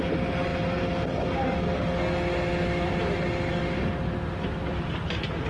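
Ship's engine and deck machinery running: a steady low rumble with two constant whining tones over it. A few light knocks come near the end.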